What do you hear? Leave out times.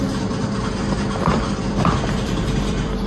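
SecretLab Titan Stealth gaming chair armrest handled by hand.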